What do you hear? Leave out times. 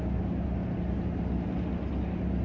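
Ferry engine running with a steady low drone and water noise.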